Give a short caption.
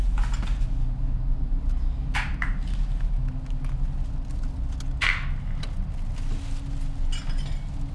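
Glass bottles clinking a few times as they are picked up and dropped into a plastic trash can, over a steady low hum.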